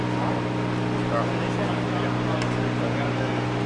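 Steady low mechanical hum of a few fixed tones, running evenly, with faint voices over it.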